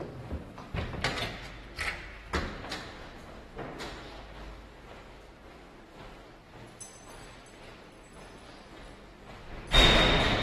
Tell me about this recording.
"Round Noon bells on Sunday April 26 in the time of COVID19" Soundwalk, Chapter LVII of Ascolto il tuo cuore, città. I listen to your heart, city, Sunday April 26th 2020. San Salvario district Turin, walking to Corso Vittorio Emanuele II and back, forty seven days after emergency disposition due to the epidemic of COVID19. Start at 11:55 a.m. end at 00:18 p.m. duration of recording 22'30'', The entire path is associated with a synchronized GPS track recorded in the (kmz, kml, gpx) files downloadable here: